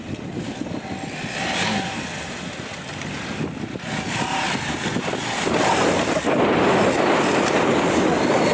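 Husqvarna Norden 901's parallel-twin engine revving on and off as the motorcycle rides a dirt and grass course, getting louder about five and a half seconds in as it comes close and climbs over logs.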